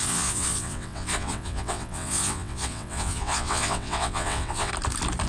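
Typing on a new computer keyboard: a fast, uneven stream of key clicks.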